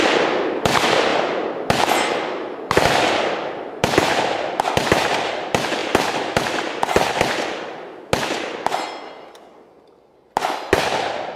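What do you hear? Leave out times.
AK-pattern rifle fired semi-automatically: about twenty single shots at an uneven pace, some in quick pairs, each trailing off in a long echo.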